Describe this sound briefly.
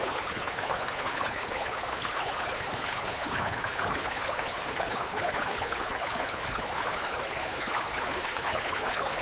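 Steady running water of a small stream, trickling and splashing evenly.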